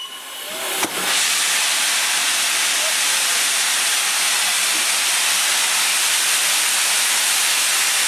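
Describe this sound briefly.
Steam locomotive Tornado, an LNER Peppercorn class A1 Pacific, blowing off steam: a loud, steady hiss of escaping steam.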